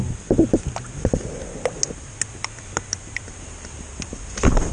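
Fresh motor oil poured from a plastic jug through a funnel into the engine's oil filler. A few sharp plastic knocks come in the first second or so as the jug and funnel are handled, then a steady low pouring sound, then louder knocks near the end.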